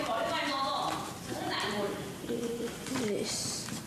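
A person's voice, indistinct and unclear in words, with light rustling of the paper plane as it is handled.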